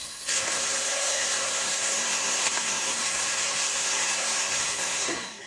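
Vacuum cleaner running steadily as its hose nozzle sucks grit and rust out of the inside of a wheelbarrow tire and rim. It starts suddenly under half a second in, and its pitch falls just before it cuts off near the end.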